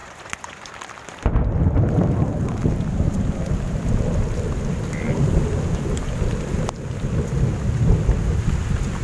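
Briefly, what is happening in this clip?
Heavy rain with thunder.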